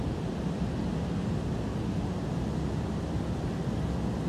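Heavy rain and wind: a steady, even rush of a strong rainstorm.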